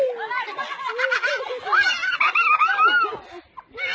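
People laughing hard: quick, high-pitched bursts of giggling and snickering with a few words mixed in. The laughter briefly drops away near the end.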